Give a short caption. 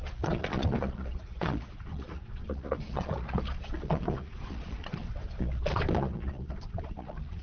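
Water lapping and slapping against the hull of a small fishing boat sitting on a calm sea, in irregular splashes and knocks over a steady low rumble.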